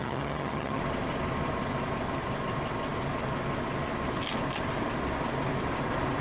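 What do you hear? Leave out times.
Steady low hum of an idling engine.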